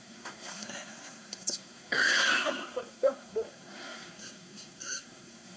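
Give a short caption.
Border Terrier moving about in snow: a run of soft crunching clicks.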